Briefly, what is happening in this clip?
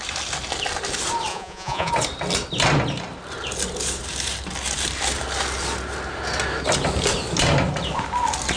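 Plastic wrapping crinkling and rustling as bars of homemade doce de leite are wrapped by hand, with short chirping calls of hens and small birds now and then in the background.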